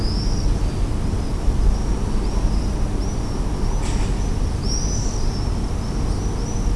20 rue Monadey - Victoire, Bordeaux, France - WLD 2014 swifts just before they go to sleep
the swifts at my window. they are just leaving. + my clock. (Marantz PMD 661 Int Mic)
16 July, 21:00